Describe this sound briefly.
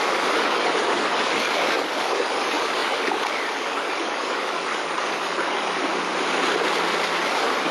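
Yellowstone mud-volcano thermal feature churning and boiling: a steady rushing of bubbling water and steam, with many small pops and splashes.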